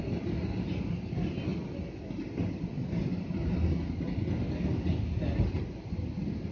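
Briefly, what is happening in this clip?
Jet airliner cabin noise during descent: the steady low rumble of the engines and airflow heard from a window seat.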